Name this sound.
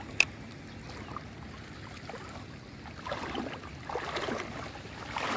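water lapping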